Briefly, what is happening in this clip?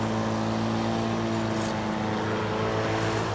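Steady drone of a walk-behind lawn mower engine, with several sharp knocks of a tennis ball struck by a racket or bouncing on concrete.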